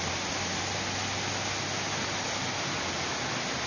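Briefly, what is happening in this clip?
Heavy rain pouring down in a tropical downpour, a dense steady hiss.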